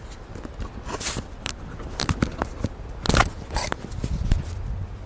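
Handling noise from a handheld camera being picked up and moved in close: scattered clicks and short rustles, the loudest about three and a half seconds in, with a sharp click about a second later.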